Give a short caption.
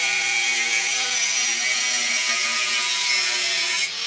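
Power tool cutting into high-carbon steel flat bar, loud and high-pitched, its whine dipping and rising repeatedly.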